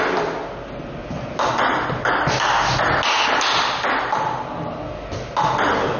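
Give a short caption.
Table tennis rally.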